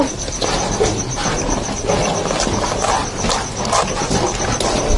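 Buffalo calf suckling at its mother's udder: faint, scattered soft clicks and smacks, with a short falling call right at the start. Crickets chirp in an even, pulsing trill in the background.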